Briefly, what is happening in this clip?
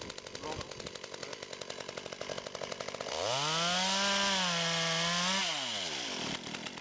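Small Stihl two-stroke chainsaw idling with a quick, even pulse.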